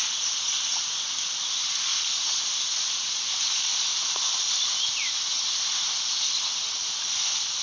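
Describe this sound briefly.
Steady high-pitched hiss of outdoor background noise.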